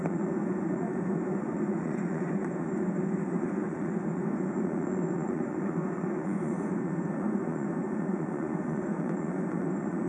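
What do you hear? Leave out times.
Steady cabin drone inside a Boeing 757 taxiing on the ground, its jet engines running at low taxi thrust.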